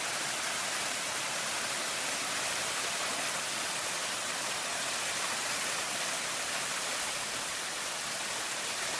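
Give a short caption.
Small mountain waterfall pouring over rock into a pool: a steady rush of falling water.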